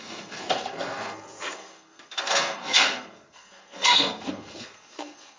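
Sheet metal scraping and rattling as hands work inside a gas furnace's blower compartment, in three bursts.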